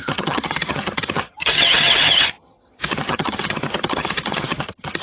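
Battery-powered toy steam locomotive running on plastic track: a fast, even clicking rattle. About one and a half seconds in it is broken by a short, loud hiss with a wavering high tone, then the rattle resumes after a brief pause.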